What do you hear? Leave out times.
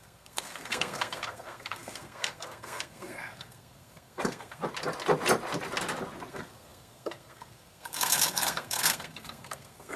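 Chain hoist in use: rapid metallic clicking and chain rattle in three short bursts, with a few single clicks between them.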